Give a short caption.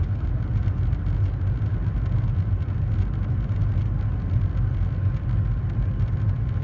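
Steady low rumble heard inside the cabin of a Boeing 737-700 on the ground, from its CFM56-7 engines and the rolling aircraft, with a faint steady whine above it.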